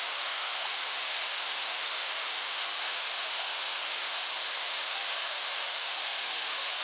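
Pagsanjan Falls pouring into its pool close by: a steady, loud rush of falling water.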